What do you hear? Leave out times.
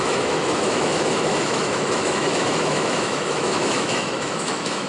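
New York City subway R62A train on the 6 line pulling out of the station.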